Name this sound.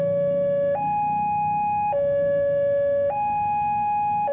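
crossing siren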